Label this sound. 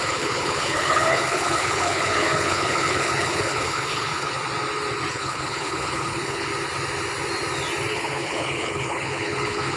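construction machinery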